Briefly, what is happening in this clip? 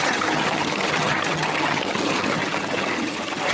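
Bicycle tyres rolling over a loose gravel-and-dirt pump track: a steady gritty hiss with scattered crackles and clicks.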